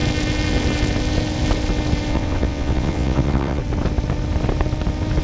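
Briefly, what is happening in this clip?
3DR Solo quadcopter's electric motors and propellers humming steadily as heard close up from the drone itself, with a little wind rush.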